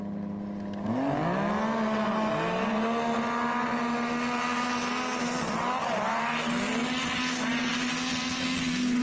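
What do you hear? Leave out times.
Several turbocharged racing snowmobiles launch and climb the hill at full throttle.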